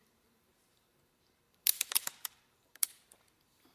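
A thin plastic water bottle being handled: a quick run of sharp crackles about two seconds in, then a single click about a second later.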